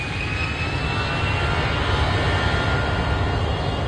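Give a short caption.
Airbus A319 twin jet engines at takeoff power.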